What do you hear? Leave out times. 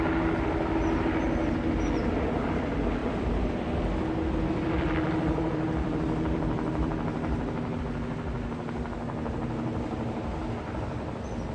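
Helicopter running with a steady rotor and turbine noise.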